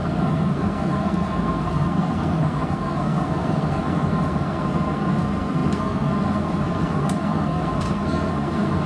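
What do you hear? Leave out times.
Steady machine hum with a low rumble that holds even throughout.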